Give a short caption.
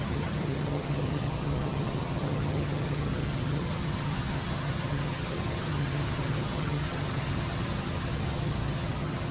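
Steady rushing of a waterfall close by: an even, unbroken hiss with no separate splashes.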